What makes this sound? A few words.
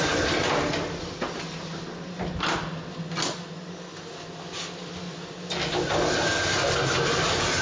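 elevator doors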